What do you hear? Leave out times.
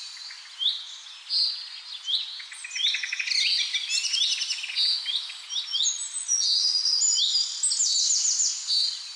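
Songbirds chirping and trilling in a continuous chorus of short, rapid, high notes.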